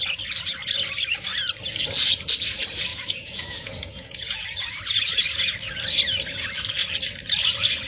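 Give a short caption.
A flock of budgerigars chattering and chirping all at once in a busy, unbroken din of warbling calls.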